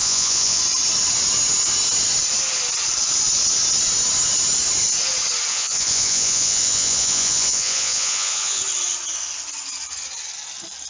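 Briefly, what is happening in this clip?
Handheld angle grinder with its disc cutting through a rod clamped in a vise.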